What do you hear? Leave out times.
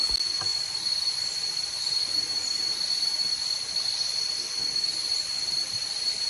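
Steady chorus of insects in the trees: one continuous high-pitched shrill drone that holds without a break, with a few faint soft knocks underneath.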